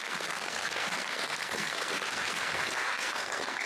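Audience applauding, a dense steady clapping that starts to die away at the very end.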